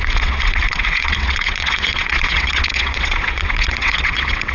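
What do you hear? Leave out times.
Steady rushing wind and motion noise on a moving action camera, with many small clicks and scrapes and a low rumble, as it travels fast down a snow-covered road.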